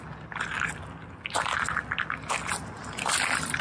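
Footsteps crunching on loose gravel, a few uneven steps.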